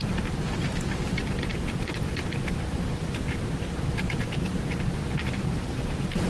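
Metal spoon spreading tomato sauce over a tortilla on a plate: faint, irregular light taps and clicks of the spoon against the tortilla and plate.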